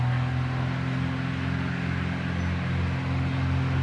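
Cessna 182P Skylane's six-cylinder piston engine and propeller at full takeoff power, a steady drone on one pitch that grows slightly louder as the plane accelerates down the runway.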